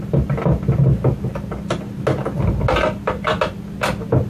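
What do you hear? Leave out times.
Light, irregular clicks and taps of a plastic airsoft drum magazine being handled as its small front-cover screws are undone, a dozen or more short ticks, over a faint steady low hum.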